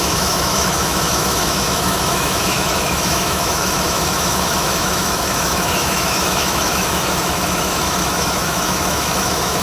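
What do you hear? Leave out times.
Leopard 2 tank's V12 diesel engine running steadily as the tank slowly reverses up the ramp into a ship's vehicle deck.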